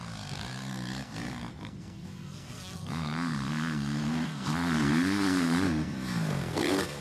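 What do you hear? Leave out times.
Motocross dirt bike engines revving up and falling off as riders go around the track, the pitch rising and dropping again and again.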